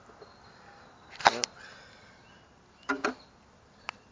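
Sharp knocks and clicks of the replacement inverter water pump's steel bracket being handled and set against the car body: the loudest knock comes about one and a half seconds in, a second one with a brief ring about three seconds in, and a light click near the end.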